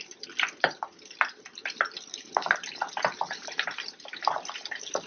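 Flour-dredged pork chops frying in a pan of hot oil: a steady sizzle with many scattered crackles and pops.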